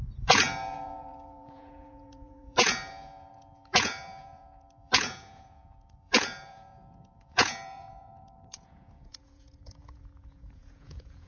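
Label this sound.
revolver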